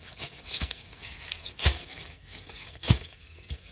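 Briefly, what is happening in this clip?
Rustling, crackling and tearing of leaf litter and soil as termite mushrooms are dug out and pulled up by hand, with scattered sharp snaps.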